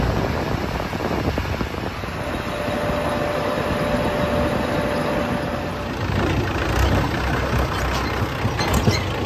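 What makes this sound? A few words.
backhoe loader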